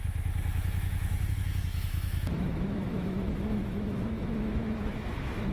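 Engine of a camera vehicle running at road speed: a low, fast-pulsing motorcycle-like rumble that cuts abruptly about two and a half seconds in to a smoother engine hum, rising slightly in pitch, with wind and road rush.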